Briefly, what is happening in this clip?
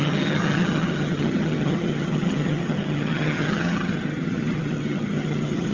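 Vehicle engine running at low speed with tyre and cab rumble, heard from inside the cab as it drives slowly over a dirt track.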